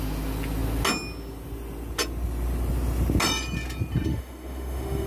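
Hammer blows on steel at a heavy machine's wheel hub: three sharp strikes about a second apart, the last one ringing. A steady low hum runs underneath.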